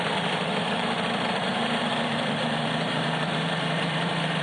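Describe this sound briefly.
Kawasaki H2 750 cc two-stroke triple idling steadily.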